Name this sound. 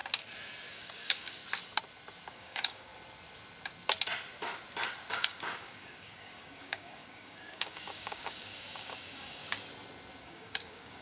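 clicking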